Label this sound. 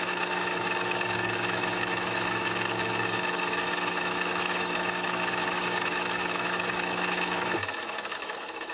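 lathe motor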